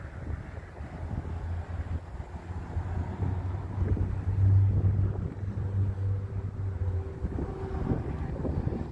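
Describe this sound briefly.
Wind buffeting the microphone, a fluctuating rumble over a steady low hum.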